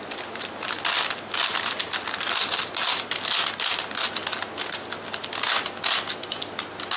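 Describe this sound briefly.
5x5x5 V-Cube puzzle being turned by hand: its plastic layers click and clack in quick bursts of turns, with short pauses between bursts.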